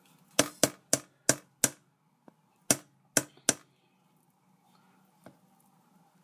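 Wooden spoon knocking against the inner pot of an Aroma rice cooker while stirring rice and vegetables: eight sharp knocks, five in quick succession about half a second in, then three more about two seconds later.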